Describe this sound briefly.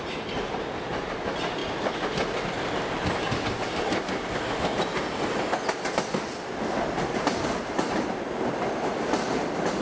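New York City Subway train arriving and braking along a curved platform. Steady rumble and clatter of wheels on rail.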